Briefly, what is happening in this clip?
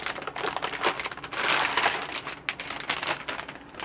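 Plastic packaging crinkling and rustling in irregular bursts with small clicks as a motherboard is unwrapped from its anti-static bag.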